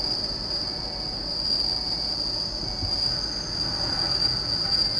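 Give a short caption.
Freight train wheels squealing on the rails.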